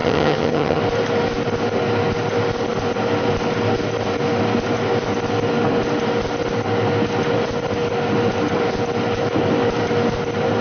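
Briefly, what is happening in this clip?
In-line leak tester for plastic containers running on its conveyor line.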